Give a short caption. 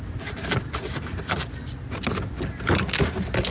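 Irregular clicks, taps and small plastic snaps of a hand tool working plastic push-pin clips and trim pieces loose from an SUV's radiator core support cover.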